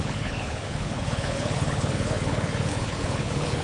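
A motor vehicle's engine running steadily as a low hum, growing a little louder around the middle.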